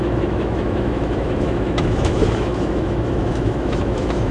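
Steady engine and road rumble inside the cab of a Fiat-based motorhome driving along a paved road, with a low steady hum and a couple of light ticks about halfway through.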